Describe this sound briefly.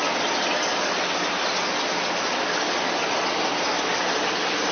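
Aquarium filter outflow pouring a stream of water onto the tank's surface: a steady splashing gush, with a faint steady hum underneath.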